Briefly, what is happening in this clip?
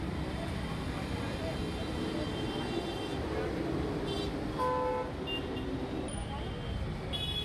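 Busy road traffic: a steady wash of engine and tyre noise.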